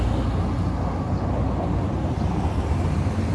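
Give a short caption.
Street traffic: cars passing along the road, the sound swelling and fading as each goes by, over a steady low rumble.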